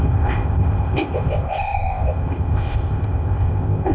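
Wind rumbling on the microphone, with one short hoot-like call that rises, holds and falls about one and a half seconds in.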